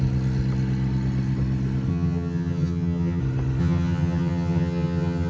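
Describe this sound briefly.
Bucket truck's engine and hydraulic system running steadily as the boom lifts the bucket, a constant low hum that holds the same pitch throughout.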